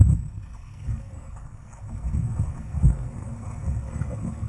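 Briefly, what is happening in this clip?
Outrigger canoe being paddled: a low, uneven rumble of water along the hull and wind buffeting the hull-mounted camera, with a few sharp knocks.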